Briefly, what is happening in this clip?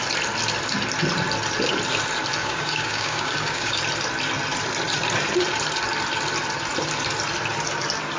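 Bathroom tap running steadily into a sink.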